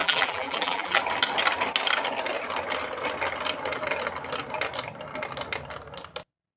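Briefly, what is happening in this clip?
A handful of plastic balls clattering and rolling down the plastic tracks and slides of a Duplo-style building-block marble run: a dense run of clicks and rattles that starts abruptly, thins out gradually.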